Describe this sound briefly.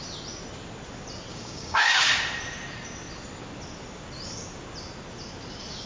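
Forest ambience: a steady high-pitched insect drone with scattered short bird chirps.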